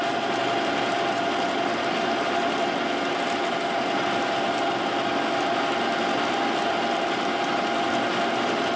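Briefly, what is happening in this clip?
Metal lathe running under power while a carbide insert tool takes a roughing cut along a steel gearbox shaft turning between chuck and live centre. The sound is a steady machine hum with one strong tone, unchanging throughout.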